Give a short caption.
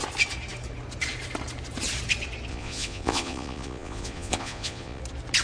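Tennis rally on a hard court.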